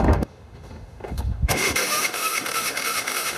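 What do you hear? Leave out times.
Starter motor cranking the 1994 Geo Metro XFI's 1.0-litre three-cylinder engine with its spark plugs out, for a compression test on cylinder one, which shows about 150 psi on the gauge.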